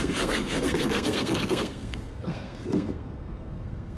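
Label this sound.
snow scraping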